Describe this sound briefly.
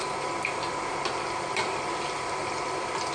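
Breaded chicken nuggets deep-frying in hot oil: a steady sizzle with a few scattered sharp pops and clicks.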